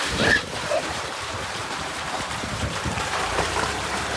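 Steady rush of water pouring from a pipe into a shallow pool, with splashing as a child wades and kicks through it.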